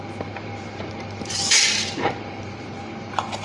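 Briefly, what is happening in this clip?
Small containers and utensils being handled on a counter: a few light clicks and clinks.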